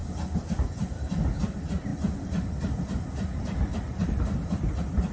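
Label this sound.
steam train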